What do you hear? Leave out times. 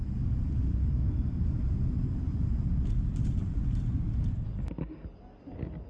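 The car vending machine's lift rumbles low and steady as it carries a car down the tower shaft, with a few scattered clicks.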